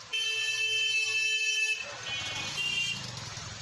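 Vehicle horn held in one steady honk of about a second and a half, cutting off sharply, followed by a few shorter high ringing tones.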